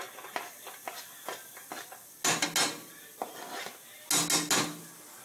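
A knife and cutting board scraping diced onion into a metal cooking pot: light scrapes and ticks, then sharp knocks against the pot, twice near the middle and three times in quick succession near the end.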